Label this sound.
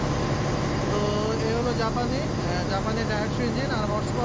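marine diesel engine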